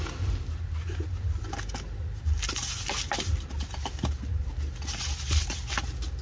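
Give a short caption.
Chinchilla taking a dust bath in a metal tray, rolling and scrabbling in fine dust-bath powder: repeated bursts of hissy scuffing and patter.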